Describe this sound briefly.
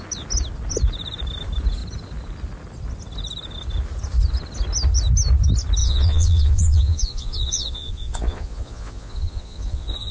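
Wild birds chirping and trilling, with short repeated calls throughout.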